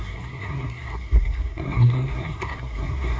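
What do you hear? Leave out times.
Water sloshing and gurgling against the hull of a capsized Laser 2000 dinghy, heard through a camera mounted on the boat at the waterline and partly underwater, so the sound is muffled and rumbling.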